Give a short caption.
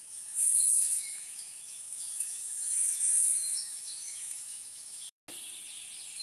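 Outdoor ambience with high-pitched chirping, swelling louder a few times, and three brief gaps where the sound cuts out completely.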